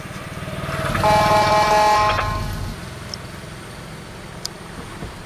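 A small motorcycle passes close by the car, its sound swelling and fading over about two seconds. A steady tone holds for about a second at its loudest. The car's own engine drones low underneath.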